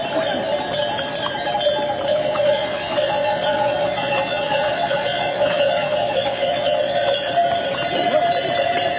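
Many metal bells jingling and clanking together without a break, their overlapping tones ringing steadily.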